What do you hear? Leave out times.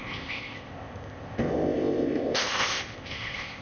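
Short bursts of kitchen handling noise: a fork scraping and flaking cooked salmon on a ceramic plate, and parchment paper crinkling as it is laid over the plate.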